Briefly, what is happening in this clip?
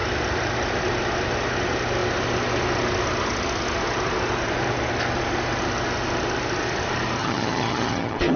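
Ford 3.5-litre V6 engine idling steadily under an open hood.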